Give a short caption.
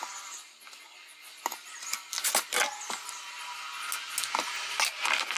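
Sharp clicks and light clatter of a freshly soldered RGB LED shield being pulled off an Arduino Uno's header sockets and set down.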